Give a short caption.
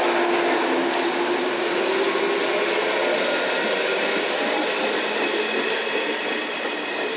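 JR West 115-series electric train at a platform. It gives a steady low hum.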